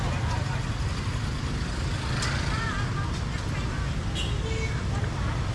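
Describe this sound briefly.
Busy street-market ambience.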